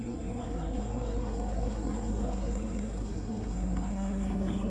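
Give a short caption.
Steady wind and rolling noise on a helmet-mounted camera during a mountain-bike ride on a dirt track, under a constant low hum and a thin high whine, with a few faint bird chirps.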